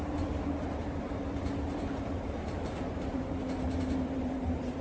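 Ride noise inside a moving public transit vehicle: a steady low rumble with a held hum over it.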